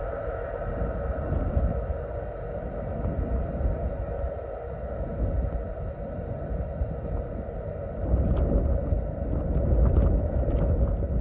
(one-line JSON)
{"title": "Gdańsk, Poland - śluza most", "date": "2015-12-05 12:05:00", "description": "contact mic recordings of the bridge, cars passing by\nśluza i most nagrana mikrofonami kontaktowymi", "latitude": "54.31", "longitude": "18.92", "timezone": "Europe/Warsaw"}